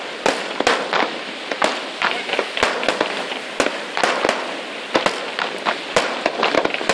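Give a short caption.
Aerial firework shells bursting in quick, uneven succession.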